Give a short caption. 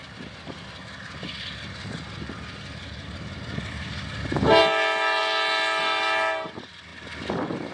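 Norfolk Southern diesel locomotives sounding a multi-chime air horn while approaching a grade crossing.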